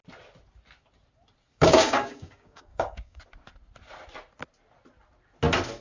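Household things being handled and set down: two loud clattering thumps, about one and a half seconds in and near the end, with lighter knocks and rustling between.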